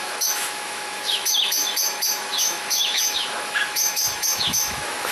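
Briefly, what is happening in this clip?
Garden birds singing at a distance.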